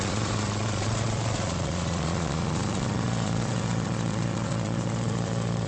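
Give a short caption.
Ride-on lawn mower engine running at a steady speed.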